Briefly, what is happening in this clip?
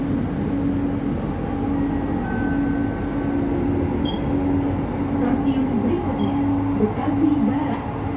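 LRT Jabodebek light-rail train running along the line, heard from inside the passenger car: a steady low hum over running noise.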